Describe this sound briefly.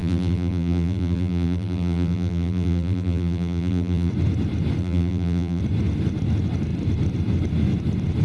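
Cabin noise inside a Boeing 737-800 on final approach to landing: a steady, loud low rumble from the jet engines and from air rushing over the wing and extended flaps.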